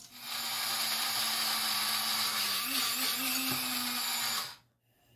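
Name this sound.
spice grinder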